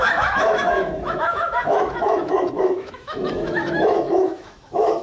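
A large dog barking loudly and repeatedly.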